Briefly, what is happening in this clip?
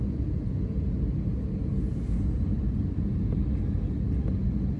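Jet airliner cabin noise: a steady, even low rumble from the engines and airframe.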